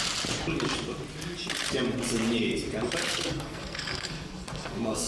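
Rapid, overlapping clicking of press photographers' camera shutters firing in bursts, with indistinct talking among the people in the room.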